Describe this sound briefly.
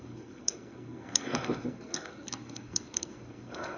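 Scattered faint clicks and light rubbing of a die-cast toy monster truck being handled, as a small part is pressed onto its front chassis.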